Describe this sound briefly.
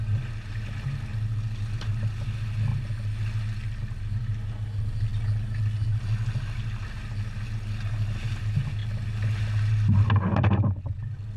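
Charter boat's motor running with a steady low hum.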